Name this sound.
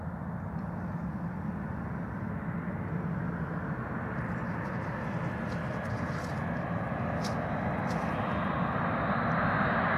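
jet airliner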